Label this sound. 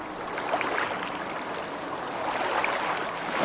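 ocean waves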